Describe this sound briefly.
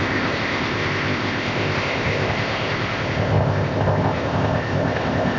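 A vehicle engine running steadily while driving.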